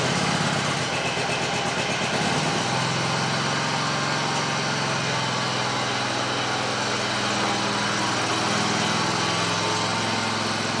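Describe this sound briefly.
Scag Tiger Cat zero-turn mower's engine running on a cold start.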